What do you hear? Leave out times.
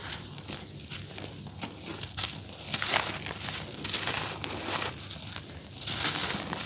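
Dry, grainy charcoal cakes crumbled and crushed between bare hands: irregular gritty crunching and the rustle of grains and powder falling onto loose powder.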